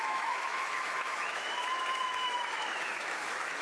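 Audience applauding steadily, with a few long, high held tones sounding over the clapping.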